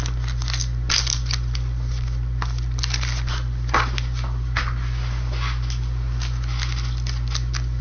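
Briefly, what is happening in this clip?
Sports cards and plastic card holders being handled and sorted: scattered light clicks, slides and crinkles, over a steady low electrical hum.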